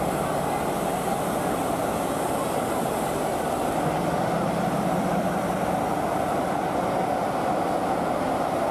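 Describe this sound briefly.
Steady railway noise: a train of passenger coaches rolling slowly past close by, with steam hissing from a standing tank engine. The noise is continuous and even in loudness.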